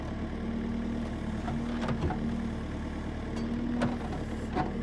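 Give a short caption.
Excavator running steadily with a low hum, with occasional sharp knocks and clanks.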